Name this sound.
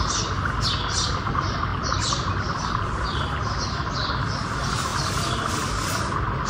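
bird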